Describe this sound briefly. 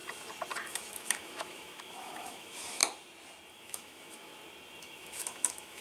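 Scattered light metallic clicks of a hemostat working to grip and pull porcupine quills from a dog's muzzle.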